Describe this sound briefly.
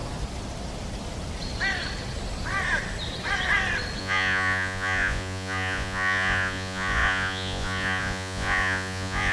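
Birds calling over a steady background hiss in an outdoor nature ambience.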